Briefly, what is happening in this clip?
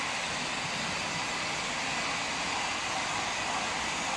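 A Märklin Delta BR41 model steam locomotive running on Märklin K-track and M-track: a steady whirr of its motor and wheels rolling on the rails.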